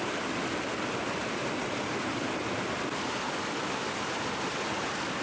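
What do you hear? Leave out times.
Steady rush of water spilling over a small concrete dam and gushing through its open sluice gate into the channel below.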